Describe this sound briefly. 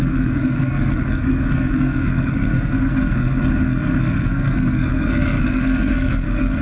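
Light experimental aircraft's piston engine and propeller running steadily at low power while taxiing, heard from inside the cockpit.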